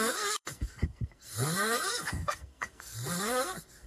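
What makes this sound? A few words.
laughter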